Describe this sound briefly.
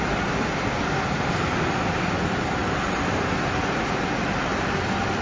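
Steady, even background noise of road and rail traffic with no single event standing out.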